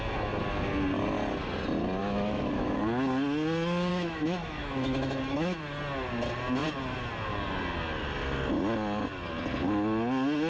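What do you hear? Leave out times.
Kawasaki KX125 two-stroke single-cylinder engine ridden hard around a motocross track, its pitch repeatedly rising and falling as the throttle is opened and closed.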